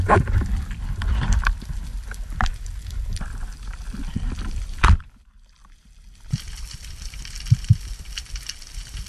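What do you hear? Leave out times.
Underwater sound through a speargun-mounted camera's housing: low rumbling water noise with scattered clicks and knocks as the diver moves.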